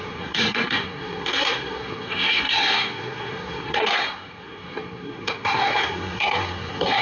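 Metal spatula scraping and clinking against metal cooking pans while stirring, in irregular strokes. About four seconds in comes the loudest, ringing metallic clang, followed by more scraping clinks near the end.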